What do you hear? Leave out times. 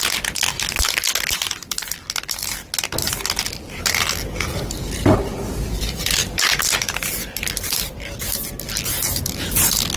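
Aerosol spray-paint cans sprayed onto poster board in many short, irregular hissing bursts, with a few sharp knocks.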